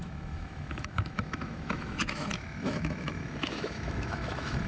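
A few sharp clicks and knocks over a low background as a hooked peacock bass is handled and unhooked against the side of an aluminium jon boat.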